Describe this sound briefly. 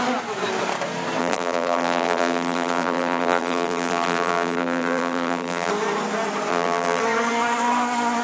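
Several four-cylinder autocross race cars running hard around a dirt track, their engines revving up and down through the gears as they pass, several pitches overlapping at once.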